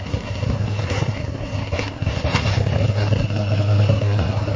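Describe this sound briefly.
Soft footsteps and scattered light clicks on a concrete sidewalk, with a thin steady high tone and a low hum behind them.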